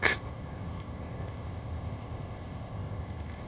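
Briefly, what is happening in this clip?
Wind rumbling on the microphone.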